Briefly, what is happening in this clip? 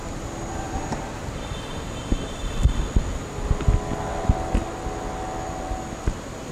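Low thuds and light knocks from hands working a Vicat apparatus as its plunger is set down to the cement paste, over a steady background hum with a faint high whine.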